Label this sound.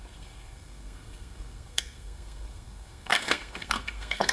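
plastic bricks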